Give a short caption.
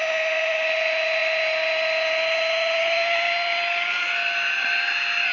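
Small electric air pump running with a steady whine as it inflates a sleeping pad, its pitch creeping up slightly as the pad fills.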